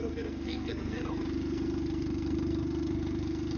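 Turbocharged Honda Civic D16 four-cylinder engine idling steadily while air is burped out of its cooling system through a coolant funnel.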